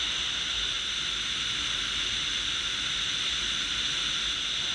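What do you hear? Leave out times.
IAR IS-28M2 motorglider in flight: a steady, unchanging drone of engine and rushing air, heard from a camera on the tail, with a bright steady whine over the rush.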